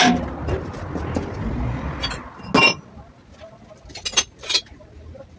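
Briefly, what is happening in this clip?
A hammer hammering on the steel rear tandem suspension of a 1961 Scania L75 truck chassis, working the equalizer beam loose for removal.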